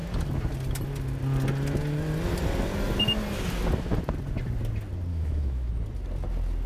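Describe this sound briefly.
A Mazda Miata time-attack car's four-cylinder engine, heard from inside the open cockpit, is driven hard around a cone course, its pitch rising and falling with throttle and shifts.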